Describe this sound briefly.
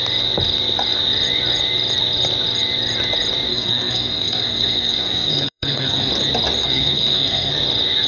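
Night insects trilling in one steady high-pitched chorus, with a faint pulsing beat above it. The sound cuts out completely for moments, several times.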